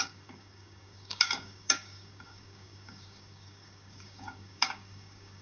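Steel slotted spatula scraping and knocking against a non-stick frying pan while neem flowers are stirred as they roast: a handful of sharp, irregular scrapes over a faint sizzle.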